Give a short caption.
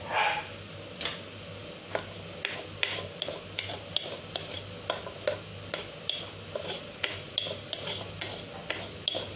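Wooden spatula tapping and scraping in a non-stick wok as garlic cloves fry in a little oil with a faint sizzle, the garlic starting to brown.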